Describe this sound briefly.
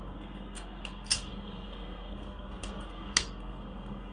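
Sharp plastic clicks and snaps at irregular intervals as leftover brim is picked and broken off a freshly 3D-printed plastic part by hand, over a steady low hum.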